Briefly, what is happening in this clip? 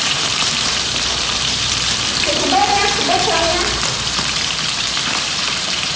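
Pork rib pieces sizzling steadily as they fry in a non-stick pan, stirred now and then.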